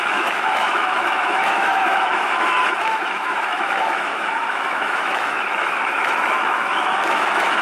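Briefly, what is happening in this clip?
Audience applauding steadily, with some voices mixed in.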